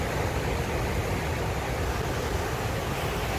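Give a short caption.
Ocean surf breaking and washing ashore: a steady, unbroken rush of waves.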